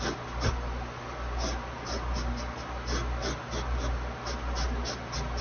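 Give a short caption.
Pencil scratching on sketchbook paper.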